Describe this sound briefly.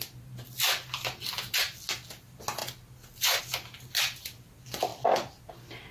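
Masking tape pulled off the roll and torn into short pieces.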